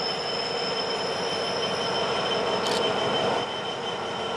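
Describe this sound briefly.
GB Railfreight Class 66 diesel locomotive and its train of container wagons passing at close range, a steady rolling noise with a few held tones.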